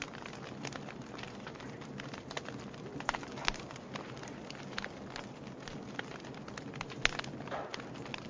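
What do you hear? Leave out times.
Wood fire of stacked logs crackling in a fireplace: irregular sharp pops and snaps, a few of them louder, over a steady low rush of the flames.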